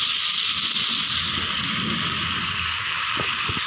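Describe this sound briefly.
Beef tapa sizzling and bubbling as it fries in its soy-sauce and vinegar marinade in a pan, stirred with a metal spatula.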